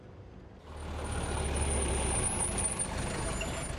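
Taxi cab pulling up and braking to a stop, starting about a second in: engine rumble with a high brake squeal.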